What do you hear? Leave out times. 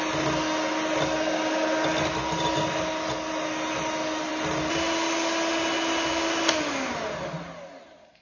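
Electric hand mixer with its beaters whipping cream in a glass bowl.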